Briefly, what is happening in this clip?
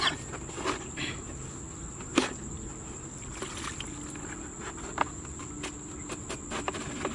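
A steady high-pitched insect drone, with irregular splashes and sloshing of muddy water and knocks of a plastic bucket as hands scoop mud and handle a bucket trap.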